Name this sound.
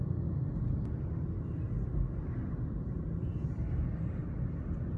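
vehicle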